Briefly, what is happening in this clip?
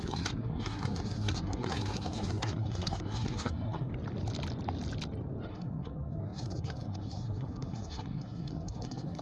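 Wet red sand-cement slabs being broken and crumbled by hand in a basin of water.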